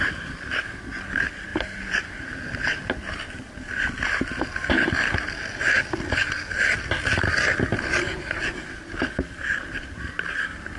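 Ice skate blades on ice: a steady gliding hiss broken by frequent irregular sharp scrapes from strides and edges cutting in.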